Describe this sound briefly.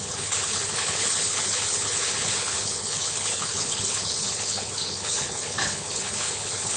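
Egg frying in hot oil in a nonstick pan: a steady sizzle.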